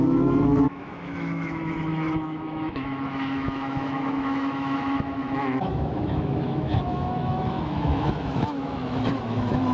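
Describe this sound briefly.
Race car engines at high revs as a pack of touring cars passes, their pitch rising under acceleration.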